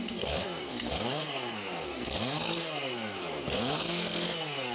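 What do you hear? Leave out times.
Husqvarna 272XP two-stroke chainsaw idling.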